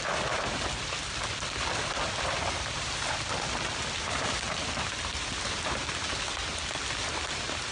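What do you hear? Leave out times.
Plastic tarp crinkling and rustling in bursts as it is pulled and spread out.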